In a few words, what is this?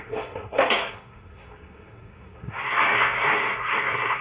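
vacuum cord reel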